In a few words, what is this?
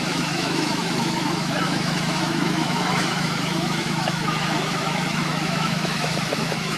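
traffic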